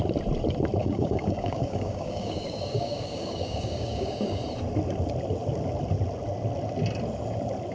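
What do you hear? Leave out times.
Scuba regulator breathing heard underwater.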